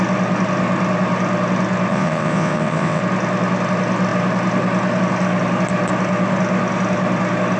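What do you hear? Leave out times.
LG microwave oven running on a one-minute cook, a steady, unchanging hum, heating a bowl of beaten egg.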